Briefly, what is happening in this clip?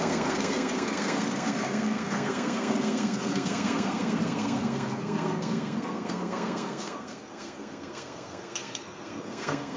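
Sheet-metal press and stamping die at work: continuous machine noise packed with rapid metallic knocks and clatter.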